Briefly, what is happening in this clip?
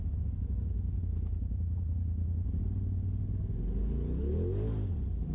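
Side-by-side UTV engine running steadily while driving along a dirt trail, heard from inside the cab.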